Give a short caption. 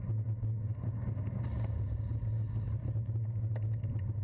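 Loud steady low rumble of a bicycle riding on wet city streets, picked up by a handlebar-mounted GoPro Hero 2: road vibration and wind on the camera.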